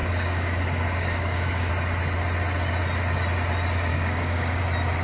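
Harmeet combine harvester's diesel engine running steadily, a loud, even hum with a strong low drone.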